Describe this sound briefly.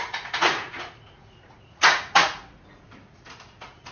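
Sumika SKM404 folding aluminium ladder being repositioned by hand: its metal sections clack and its hinge joints knock.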